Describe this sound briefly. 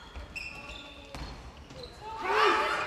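Handball game in a large sports hall: the ball bouncing on the court floor and players shouting.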